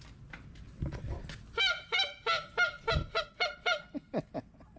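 Goose call blown in a quick run of honks, about seven loud ones in two seconds, then shorter, fainter notes, calling to geese as they fly off.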